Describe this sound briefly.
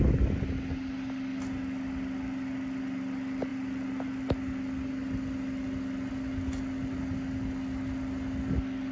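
A 1930 Ercole Marelli O30 cast-iron desk fan running: its restored electric motor gives a steady, even hum with the whoosh of its bronze blades.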